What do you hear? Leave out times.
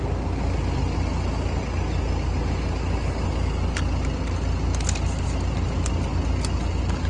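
Steady low outdoor rumble.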